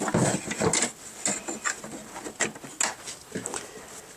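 Light, irregular clicks and taps of small decorative items being handled and set down, about one every half second, the loudest just after the start.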